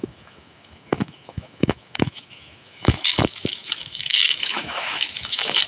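Leaves and twigs of a forest shrub rustling and crackling as they are grasped and pulled by hand close to the microphone: a few scattered clicks at first, then dense rustling with sharp snaps from about three seconds in.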